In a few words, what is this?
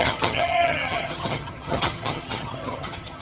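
wrestling impact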